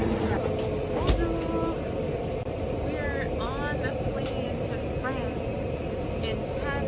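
Steady cabin noise of an airliner heard from a passenger seat, a constant low drone, with a woman's voice speaking over it in short phrases.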